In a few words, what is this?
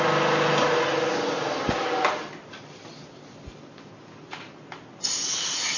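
milling machine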